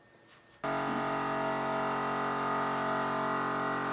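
Tuff Stuff Overland 12-volt portable air compressor switching on suddenly about a second in and then running steadily, pumping air into an off-road tire.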